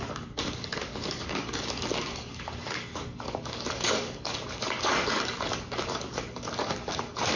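White packaging wrapping crinkling and rustling as it is handled and unfolded by hand, with a few louder crinkles about three and a half, four and a half and seven seconds in.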